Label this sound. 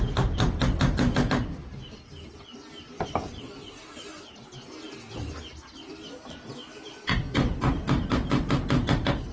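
knocking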